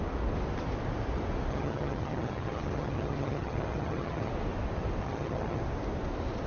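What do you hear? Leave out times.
Insect chorus: one unbroken high-pitched trill, over a faint background hiss.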